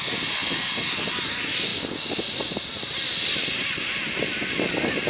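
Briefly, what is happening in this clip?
Radio-controlled model helicopter flying low, its motor and rotors making a steady high-pitched whine that wavers slightly in pitch.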